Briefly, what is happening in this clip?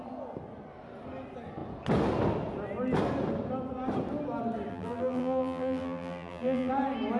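Strikes landing in a pro wrestling ring.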